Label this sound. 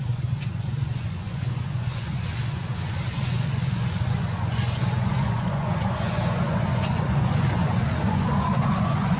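motor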